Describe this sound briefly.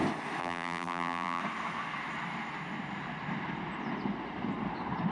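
Irish Rail diesel multiple-unit train running through the station.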